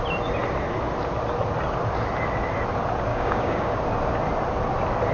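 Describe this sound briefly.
Outdoor spring ambience.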